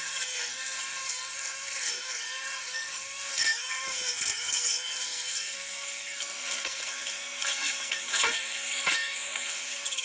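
Ryobi 40V Expandit battery string trimmer running steadily with a high, even motor whine as it cuts overgrown grass and weeds. Sharp snaps come now and then as the line strikes stems and debris. The sound cuts off abruptly near the end.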